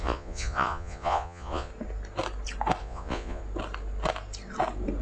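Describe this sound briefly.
Close-miked crunching and biting of frozen purple ice as it is chewed.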